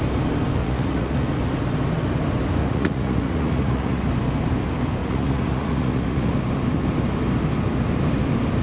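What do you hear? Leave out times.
Steady road and engine noise inside a motorhome cab at motorway speed, with a few brief clicks.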